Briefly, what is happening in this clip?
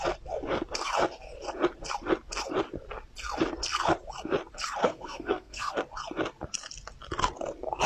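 Close-up crunching and chewing of thin, crispy cookies: a fast, continuous run of crackly crunches with no words.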